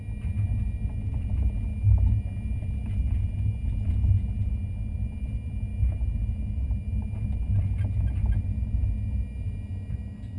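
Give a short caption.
Daewoo Solar 130-V excavator's engine and hydraulics running under load, heard from inside the cab, the rumble rising and falling as the bucket digs and swings.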